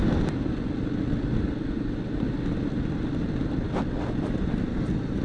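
Royal Enfield Himalayan's 411 cc single-cylinder engine running steadily at highway cruising speed, with wind noise on the microphone.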